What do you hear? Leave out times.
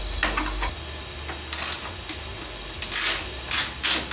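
Ratchet wrench turning the treadmill's tail roller bolt to tension the belt: a few separate clicks.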